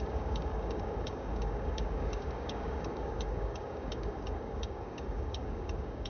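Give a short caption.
A 1995 Toyota 4Runner's V6, freshly tuned with new iridium spark plugs, distributor cap, rotor and plug wires, is heard from inside the cabin pulling away.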